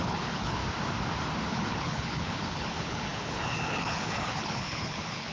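Wind buffeting the microphone, with the faint high whine of an RC biplane's electric motor and propeller coming in about halfway through.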